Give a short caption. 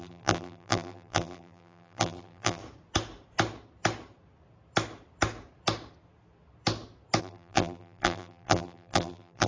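Hammer blows on a copper disc resting on a sandbag, sinking it into a shallow dish.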